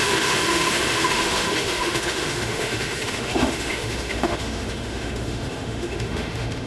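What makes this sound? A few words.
water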